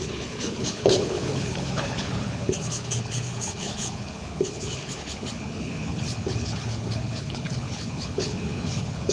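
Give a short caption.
Marker pen writing on a whiteboard: a continuous run of short strokes with faint squeaks, and a few louder taps of the pen on the board.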